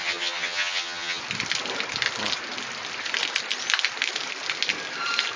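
Steady rain falling on wet ground and tree leaves, with many individual drops striking close by.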